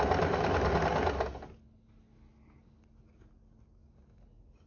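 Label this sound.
sewing machine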